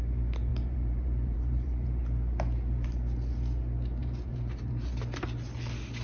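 Paper dollar bills being handled and slipped into a cash envelope in a ring binder: soft paper rustles and a few faint ticks over a steady low hum.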